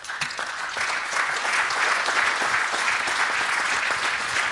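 Audience applauding, many people clapping together. The applause swells up over about the first second and then holds steady.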